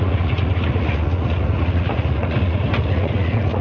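Steady low rumble of a sport-fishing boat's engine running, with wind buffeting the microphone, and a few light knocks and clicks on deck in the second half.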